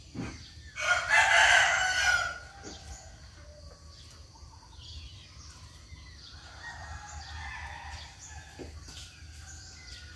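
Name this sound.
fowl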